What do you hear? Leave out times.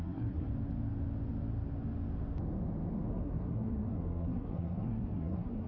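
Inside a 1969-built Keihan electric commuter car under way: a steady running noise of wheels on rails with a low motor hum.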